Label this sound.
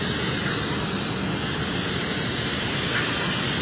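distant wail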